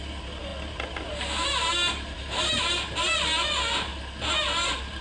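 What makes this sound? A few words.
voice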